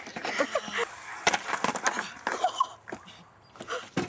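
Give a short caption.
Skateboard deck and wheels knocking and rolling on sheets of plywood laid over the ground: a run of sharp clacks, with a few short voice sounds in between.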